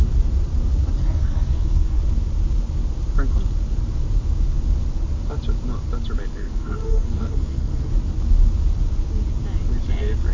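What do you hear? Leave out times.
Car cabin road and engine noise while driving: a steady low rumble.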